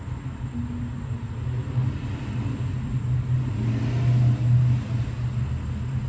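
A low steady rumble that swells about three and a half seconds in and eases off again, with a faint steady high whine above it.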